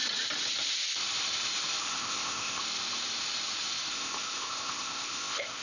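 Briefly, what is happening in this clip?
Garlic and seafood (shrimp, squid, mussels) sizzling in hot oil in a stainless steel frying pan, stirred with a wooden spoon that clicks and scrapes against the pan.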